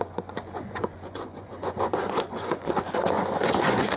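Plastic shrink-wrap being peeled off a cardboard box: scattered small clicks and scratches, then crinkling that grows louder over the last couple of seconds.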